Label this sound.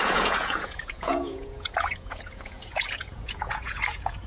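running water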